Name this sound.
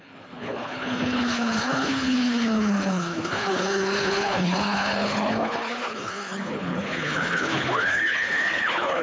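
rally car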